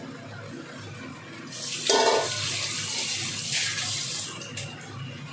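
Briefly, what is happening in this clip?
Shrimp sizzling in a wok over a steady low hum.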